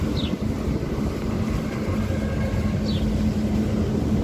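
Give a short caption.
Wind buffeting the microphone over outdoor traffic noise.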